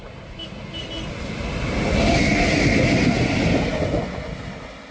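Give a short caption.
A Siemens ES64U4-G (Taurus, class 183) electric locomotive.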